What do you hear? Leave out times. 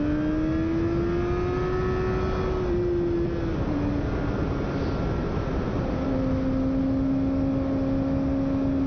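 Honda CBR1000RR Fireblade's inline-four engine under way at speed.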